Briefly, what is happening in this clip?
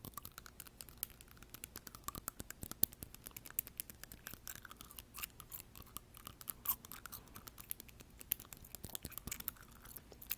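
Rapid, continuous tapping of acrylic fingernails on front teeth, close to an earbud microphone, with wet mouth sounds from chewing gum.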